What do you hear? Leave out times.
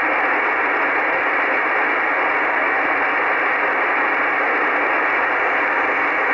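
Steady static hiss from an Icom IC-R8500 shortwave receiver in upper-sideband mode on an empty channel, the band noise heard through its narrow voice-width filter with no signal present.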